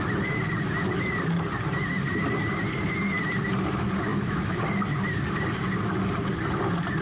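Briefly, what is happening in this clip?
Water rushing past a Hobie 18 catamaran's hulls under sail at speed, with wind buffeting the microphone; steady throughout. A thin high whistle wavers above it, coming and going.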